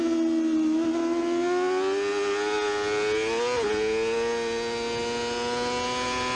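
Yamaha R6 inline-four sport bike engine running at high revs under throttle, its pitch climbing slowly as the bike accelerates, with one quick upshift from second to third gear about halfway through.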